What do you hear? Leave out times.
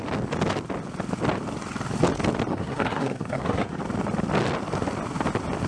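Sikorsky CH-53E Super Stallion heavy-lift helicopter, its three turboshaft engines and main rotor running steadily as it flies with an underslung load.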